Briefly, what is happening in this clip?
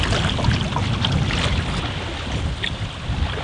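Wind buffeting the microphone and choppy loch water lapping and splashing around a paddled canoe.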